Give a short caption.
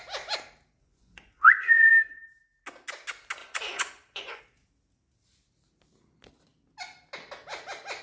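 Indian ringneck parakeets calling in short bursts of rapid chattering, with gaps between.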